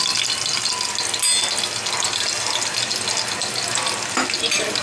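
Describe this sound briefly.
Crushed garlic cloves sizzling in hot oil, frying until they turn red as the tempering for a curry. A steady crackling hiss.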